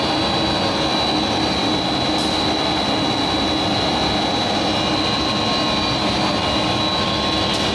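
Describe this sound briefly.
45 mm LD blown film extrusion plant running: a steady whir of machinery with a constant high-pitched whine over it, and a few faint ticks.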